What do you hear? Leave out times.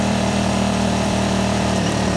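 Aprilia RS660's parallel-twin engine running through a Mivv aftermarket exhaust while cruising at low city speed.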